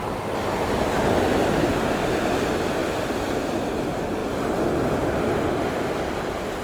In the beach, Sound of the waves
Zoom H6 MS+ Rode NT4